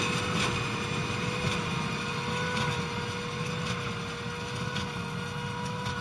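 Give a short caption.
Case IH Puma 200 CVX tractor's 6.7-litre six-cylinder diesel running steadily, with a whine laid over the engine note. The sound gradually gets quieter.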